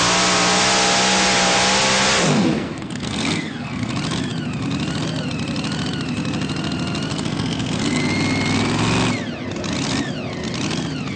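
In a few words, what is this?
truck engine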